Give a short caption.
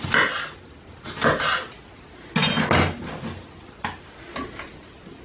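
Kitchen knife chopping a red bell pepper on a wooden cutting board.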